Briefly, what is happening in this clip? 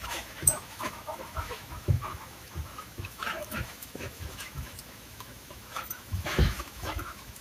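Two dogs play-fighting on a rug, heard faintly: panting and scuffling, with scattered soft thumps and clicks.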